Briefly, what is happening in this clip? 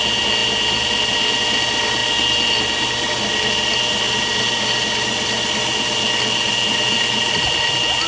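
X2 CNC mini mill running a surfacing pass.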